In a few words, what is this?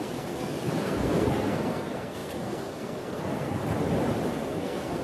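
ocean waves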